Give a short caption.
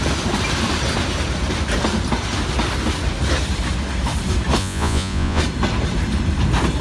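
Freight wagons of a goods train rolling past close by: steel wheels clattering over the rail joints in a steady clickety-clack over the rumble of the cars.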